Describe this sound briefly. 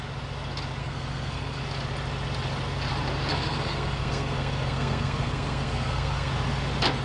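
Heavy vehicle engine idling steadily.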